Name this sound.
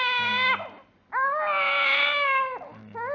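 baby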